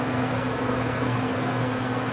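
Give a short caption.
Steady electrical hum of a running MIG welder, its transformer and cooling fan idling.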